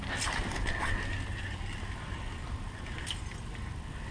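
Water splashing and dripping as a crappie is pulled up out of the ice-fishing hole. A quick flurry of spattering clicks comes about half a second in, then lighter drips, over a steady low rumble.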